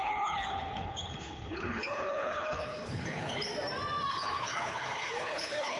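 A basketball bouncing on a hardwood gym court amid players' and spectators' voices, echoing in the large hall.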